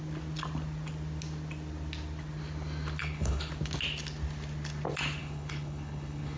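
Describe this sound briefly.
Mouth chewing a soft, chewy filled Twizzlers candy twist: quiet, irregular wet clicks and smacks over a faint steady low hum.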